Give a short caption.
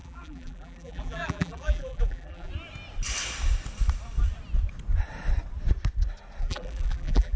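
Running footsteps of the camera-wearer on artificial turf, heard as irregular low thuds through a body-mounted camera, with distant shouts from other players on the pitch.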